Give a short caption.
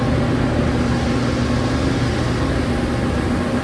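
Powered-up 1998 Mori Seiki TL-40Y/3000 CNC lathe with its hydraulic unit and chip conveyor running.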